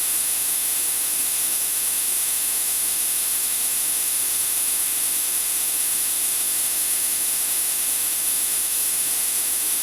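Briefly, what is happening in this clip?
Large sawmill log band saw running, a loud, steady, high-pitched noise that does not change.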